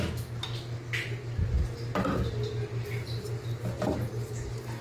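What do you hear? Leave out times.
Spoon and dishes clinking and knocking as cooked macaroni is spooned into a bowl.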